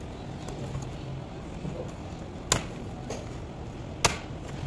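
Two sharp clicks about a second and a half apart as the metal keyboard plate of a laptop is handled during disassembly, over a steady low background hum.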